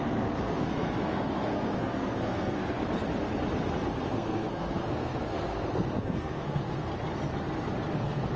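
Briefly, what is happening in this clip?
Small diesel locomotive's engine running steadily as it hauls a coupled steam locomotive along the yard.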